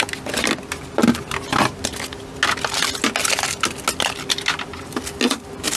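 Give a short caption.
Cardboard packaging being opened and unpacked: packing tape pulled off the carton, a moulded pulp tray and plastic bags lifted out, in a quick irregular run of crinkles, rustles, scrapes and clicks. A faint steady hum lies underneath.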